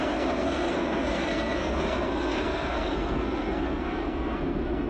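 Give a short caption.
Boeing 767-200 freighter's twin jet engines at takeoff thrust during the takeoff roll and climb-out: a whining hum that grows steadily louder.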